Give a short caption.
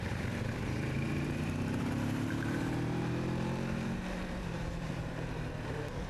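Kawasaki Versys 650's parallel-twin engine running while riding.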